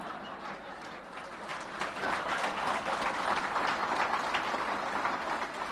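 Audience laughing and applauding, the clapping swelling about one and a half seconds in and tapering off near the end.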